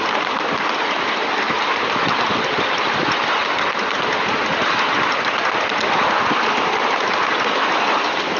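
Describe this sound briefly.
Miniature train on the 7¼-inch gauge line, running steadily along the track: a continuous rumble with irregular sharp clicks as the wheels cross rail joints and points.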